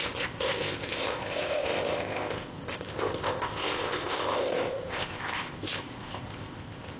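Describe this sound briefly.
Small plastic building bricks clicking and rattling as they are handled and sifted through.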